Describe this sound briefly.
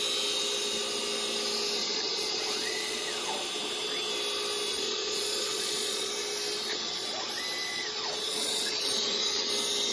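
Tormach PSG612 surface grinder's Norton 5SG 46H wheel grinding across the steel top of a magnetic chuck, truing it a few tenths per pass. It makes a steady loud hiss with a held spindle whine.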